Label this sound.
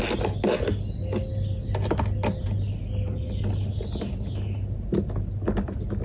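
ratchet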